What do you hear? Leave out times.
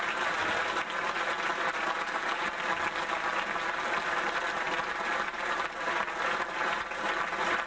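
A crowd applauding, many hands clapping steadily and densely throughout.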